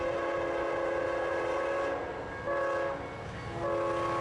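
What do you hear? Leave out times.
GE P42DC locomotive's multi-note air horn blowing long, long, short, long: the warning for a level crossing, over the low rumble of the passing passenger train.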